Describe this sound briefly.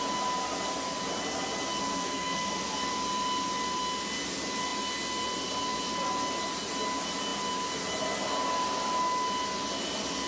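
Ransburg RMA rotary bell atomizer with indirect-charge electrodes, its air turbine spinning the bell while it sprays waterborne paint onto a bumper fascia. It makes a steady high whine over an even rush of air, swelling slightly now and then as the robot arm sweeps.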